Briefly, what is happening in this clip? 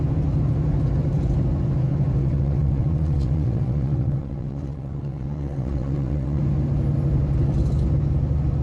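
Engine and road noise inside a vehicle cruising on a highway: a steady low drone.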